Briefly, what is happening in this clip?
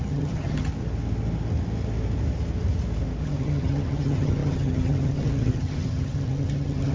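MAZ-226 bus heard from inside the cabin while driving: steady engine and road rumble.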